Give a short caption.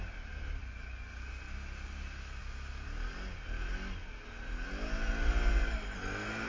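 Off-road vehicle engine running under a steady low rumble, revving up and down several times as it drives.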